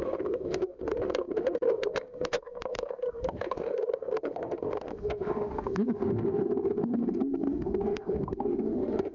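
Underwater sound picked up by a camera held below the surface: a steady muffled hum with many sharp clicks and crackles of water and bubbles, and a brief rising tone about five and a half seconds in.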